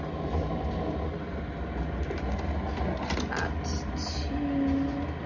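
Keurig single-cup coffee maker heating its water: a steady low hum, with a few brief soft sounds a little past three seconds in.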